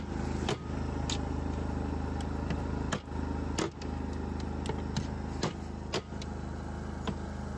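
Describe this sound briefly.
Knife chopping and cutting through small game carcasses on a cutting board: about fifteen sharp, irregular knocks. Under them an engine runs steadily with a low drone.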